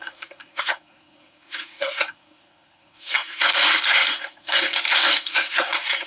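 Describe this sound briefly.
Paper from old book pages rustling and crinkling in irregular bursts as folded cone-shaped petals are handled and pressed together.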